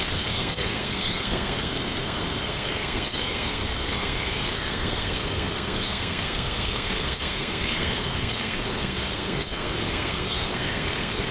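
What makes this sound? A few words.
chirping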